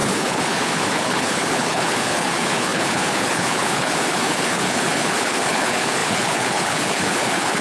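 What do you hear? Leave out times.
Steady rushing of running water.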